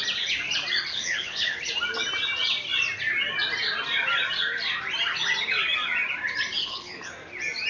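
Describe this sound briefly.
White-rumped shama singing a loud, unbroken run of quick, varied chirps and whistles.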